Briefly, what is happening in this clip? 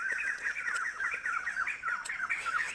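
Birds calling continuously, a dense chatter of rapid, short chirping and squawking notes, with faint scattered clicks over it.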